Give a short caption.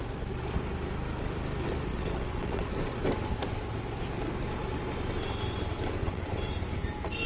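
Small scooter engine running as the scooter is ridden slowly, with steady road and wind noise and a few short knocks.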